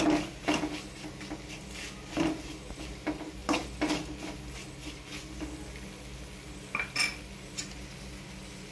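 Metal spoon scraping and clinking against a metal kadai while thick pickle masala in oil is stirred. The scrapes and clinks come irregularly, most of them in the first half and a few more near the end.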